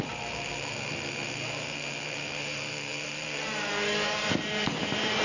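Small fuel engine of an RC model airplane running with a steady buzzing drone that rises in pitch about three and a half seconds in, with a few sharp cracks near the end.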